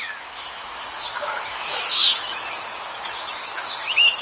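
A bird chirping: about six short, high chirps, most falling in pitch, the loudest about two seconds in and again near the end, over a faint steady hiss.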